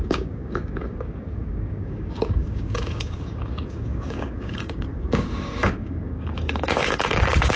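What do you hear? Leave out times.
A blue plastic surprise egg and play dough handled by hand: scattered light clicks and taps.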